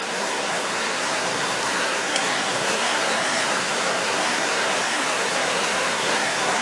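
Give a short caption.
Creek water rushing steadily over a shallow riffle, a continuous even hiss.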